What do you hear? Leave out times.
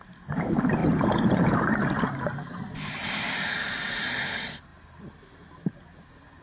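A scuba diver breathing through a regulator underwater.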